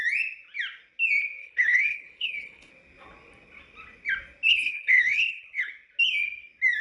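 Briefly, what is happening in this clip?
A caged pelanduk semak, a babbler, singing a fast, unbroken string of short, clear whistled notes.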